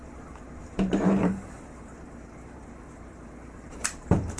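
Steel hand tools (pliers and a screwdriver) knocking and scraping against a neodymium pot magnet and its steel eye bolt as the eye bolt is tightened: a short scrape about a second in and a few sharp metal clicks near the end.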